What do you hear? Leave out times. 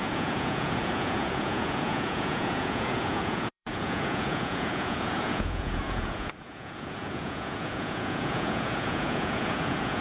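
Floodwater of the Myagdi river in spate, a steady loud rushing roar of fast, muddy water.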